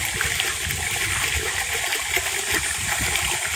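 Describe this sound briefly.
Water splashing and lapping as a toddler in a swim vest paddles and kicks through a swimming pool, over a steady hiss of running water.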